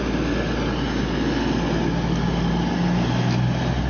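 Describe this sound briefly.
Class 222 Meridian diesel-electric multiple unit running under its underfloor diesel engines as it draws slowly into the platform: a steady low engine hum over rail and wheel rumble.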